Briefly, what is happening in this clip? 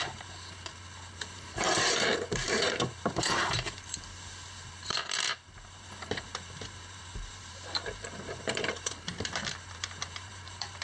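A few scattered clicks and knocks of handling.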